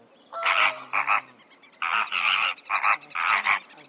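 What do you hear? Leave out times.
A flock of flamingos honking.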